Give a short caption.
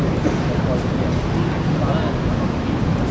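Steady murmur of a crowd in an indoor sports arena.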